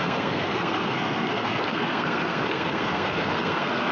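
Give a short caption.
River rushing steadily over rocks.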